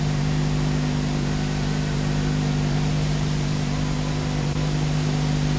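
Steady hiss with a low electrical hum and nothing else: the background noise of a silent film's soundtrack played from a deteriorated VHS tape.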